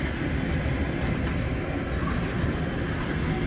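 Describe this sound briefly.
Container wagons of a TasRail freight train rolling past: a steady rumble of steel wheels on rail.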